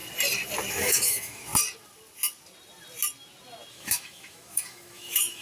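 Metal spatula clanking and scraping against a large flat metal griddle pan as pasta is stirred and tossed, a sharp clank roughly once a second.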